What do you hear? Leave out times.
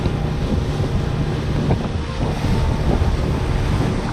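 Motorboat running at speed across open sea: a steady engine drone under heavy wind buffeting on the microphone and the hiss of spray from the hull and wake.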